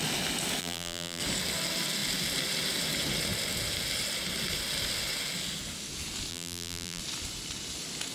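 Mackerel fillets sizzling in a frying pan over a wood fire, with wind rumbling on the microphone. The sizzle weakens about five and a half seconds in.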